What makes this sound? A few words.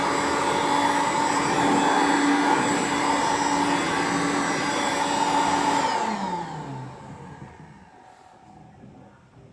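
hand vacuum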